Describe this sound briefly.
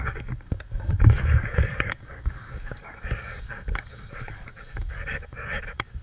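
Footsteps pushing through dense brush and tall grass: leaves and branches rustling against the body and the camera, with twigs snapping and scattered knocks, over uneven handling rumble.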